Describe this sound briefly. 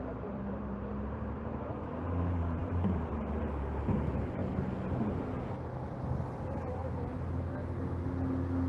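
Single-deck diesel bus engine running.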